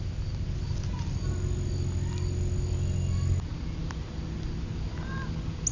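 Outdoor yard ambience: a steady low hum, like a distant engine, that drops away about three and a half seconds in, with a few faint bird chirps and one sharp high chirp near the end.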